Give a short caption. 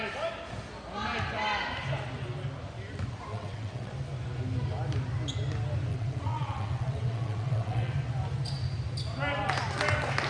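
Basketball bouncing on a hardwood gym floor.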